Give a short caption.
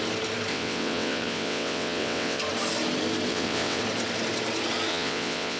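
A steady mechanical hum with a constant tone, running evenly throughout.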